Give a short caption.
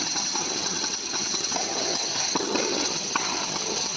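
A trio of tambourines played together: the metal jingles shake in a continuous shimmer.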